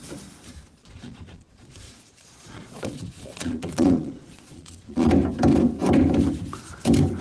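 Old plastic bath trap being unscrewed and pulled away from the bathtub's drain outlet by hand: plastic rubbing and scraping, a sharp click about four seconds in, then louder rubbing and knocking as the trap is worked loose.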